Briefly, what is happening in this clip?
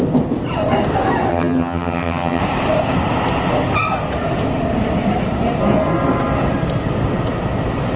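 Seibu Railway electric commuter train running along the line: steady rumble of wheels on rail, with a thin steady whine in the later part.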